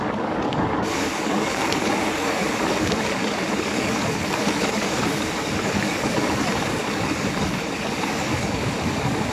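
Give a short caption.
Mountain bike rolling along a dirt and gravel trail: steady tyre rumble with small clicks and rattles from the bike.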